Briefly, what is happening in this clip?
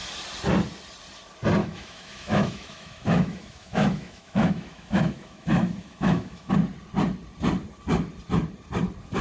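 Steam locomotive hissing.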